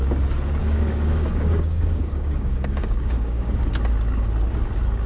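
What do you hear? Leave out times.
Nissan Patrol Y60's engine working as the 4x4 crawls an off-road trail, its revs shifting up and down.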